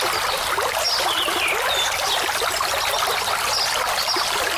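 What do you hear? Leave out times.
Water trickling and splashing over pebbles and a flat stone spillway in a small landscape stream, a steady babble. Short high chirps come and go over it.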